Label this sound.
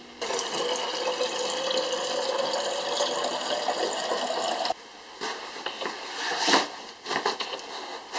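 rustling bag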